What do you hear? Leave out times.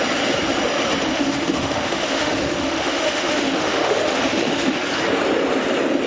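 Miniature railway train running along its small-gauge track, heard from on board: a steady rumbling ride with several spells of rapid clicking and clattering from the wheels over rail joints.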